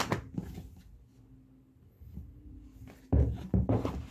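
Paperback book pages riffling briefly at the start. About three seconds later come a few dull thumps and rustles as the closed book is set down and handled on a table.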